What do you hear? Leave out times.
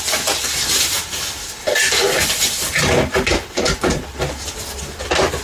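Plastic wrapping rustling and cardboard packaging knocking as a computer monitor is pulled from its shipping box.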